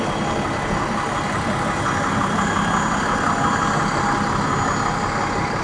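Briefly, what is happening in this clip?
City street traffic.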